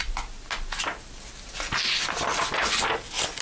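Paper pages of a picture book rustling as a page is turned, with small handling clicks and the loudest rustle about one and a half seconds in.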